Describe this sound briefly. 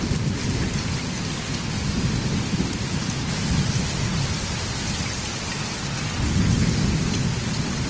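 Heavy rain falling steadily, with repeated low rolls of thunder rising and fading.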